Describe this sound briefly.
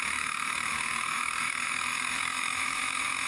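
Stock Briggs & Stratton Raptor single-cylinder kart engine running hard under race load, heard onboard, its pitch rising and falling with speed through the turns.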